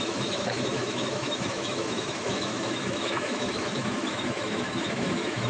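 A steady machine-like drone with a faint high whine, and a light click under a second in.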